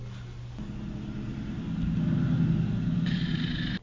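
A low, engine-like rumble that starts about a second in and swells louder over the next second or so. A brighter hiss joins it near the end, and it all cuts off abruptly.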